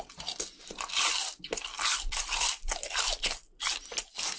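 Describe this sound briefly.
Close-miked eating of fried chicken and cheese balls: crisp crunching bites and chewing, a dense crackle of small clicks.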